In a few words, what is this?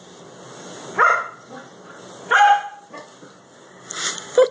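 dog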